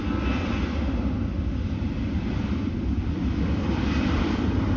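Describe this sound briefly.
Airbus A321 jet engines spooling up for takeoff.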